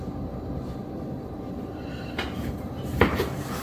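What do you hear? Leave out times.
Large Victorinox knife slicing through a cold slab of smoked bacon, with a few knocks as the blade meets the plastic cutting board.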